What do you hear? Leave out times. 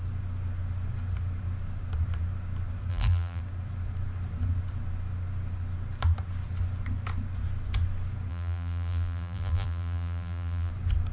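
Scattered clicks and taps of two compact cameras being handled on a table: plastic and metal bodies set down and turned over, controls pressed and battery and card doors opened. A steady low hum runs beneath them.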